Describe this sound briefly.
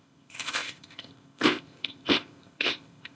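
Crunching bites and chewing of a buckwheat crispbread topped with peanut butter, salted caramel and dark chocolate with peanuts.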